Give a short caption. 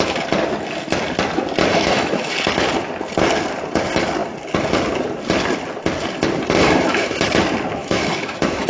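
Aerial fireworks display: a rapid, continuous run of sharp bangs from bursting shells.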